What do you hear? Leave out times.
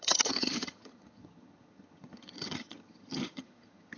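A crunchy snack being bitten and chewed right at a microphone, ASMR-style.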